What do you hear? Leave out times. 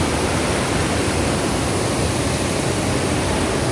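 Large waterfall rushing: a steady, dense roar of falling water and spray.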